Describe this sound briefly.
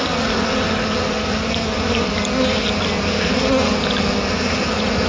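Buckfast honeybees buzzing steadily as they fly in and out around the entrances of small mating hives.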